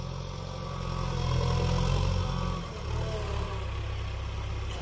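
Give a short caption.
Diesel engines of a JCB backhoe loader and farm tractors running steadily.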